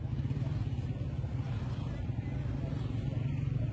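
A motor vehicle's engine running steadily, a loud low drone with wind and road noise over it.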